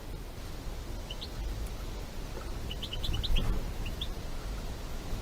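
Small songbird giving short high chirps: a pair about a second in, then a quick run of about six around two and a half seconds in, and two more just after.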